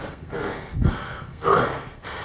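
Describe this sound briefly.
A dirt-bike rider breathing hard inside the helmet after exertion.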